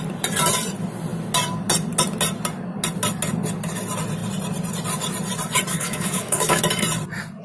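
A steel spoon beating raw eggs in an enamel bowl: rapid, irregular clinks of the spoon against the bowl, pausing briefly near the end.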